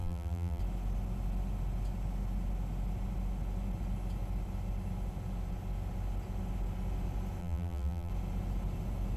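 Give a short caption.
Semi-truck engine and road noise while driving.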